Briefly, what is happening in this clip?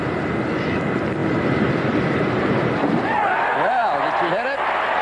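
A steady haze of background noise.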